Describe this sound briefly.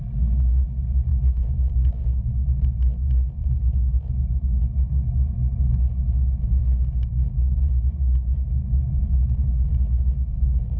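Steady low wind rumble buffeting the microphone of a camera riding along on a bicycle.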